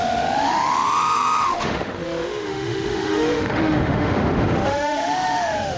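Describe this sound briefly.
FPV quadcopter's brushless motors whining, the pitch sliding up and down with throttle.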